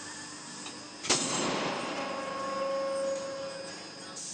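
Blacksmith's forge running with a steady rushing noise, broken about a second in by one sharp metal clang that leaves a ringing tone for a couple of seconds.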